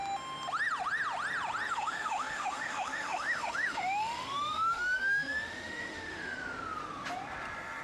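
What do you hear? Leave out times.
Fire engine siren sounding close by, switching between long slow rising-and-falling wails and runs of fast yelping sweeps, broken by short steady multi-tone horn blasts.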